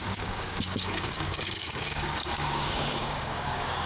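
Light clicks and rattles of a GFCI outlet and screwdriver being handled at an electrical box, thickest in the first couple of seconds, over a steady low engine-like hum in the background.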